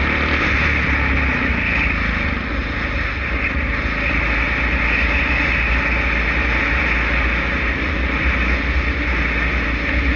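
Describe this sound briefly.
Wind rushing over a helmet-mounted camera's microphone while riding a Suzuki DR-Z motorcycle, with the bike's single-cylinder engine underneath.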